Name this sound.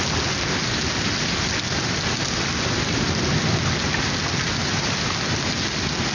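rain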